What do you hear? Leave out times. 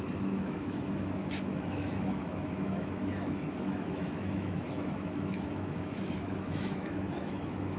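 Steady low machine hum from a tea factory running, with a high, rapid pulsing chirp over it.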